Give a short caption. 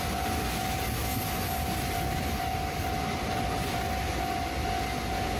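A train passing with a steady rumble.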